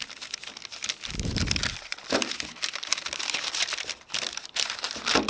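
Paper packing being unfolded and crumpled by hand, a continuous irregular crinkling with many small crackles.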